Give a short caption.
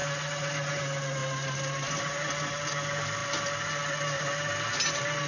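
Motor of a children's classic-car ride running steadily as the car moves along: a constant low drone with a thin steady whine above it.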